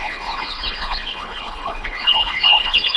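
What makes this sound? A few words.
birdsong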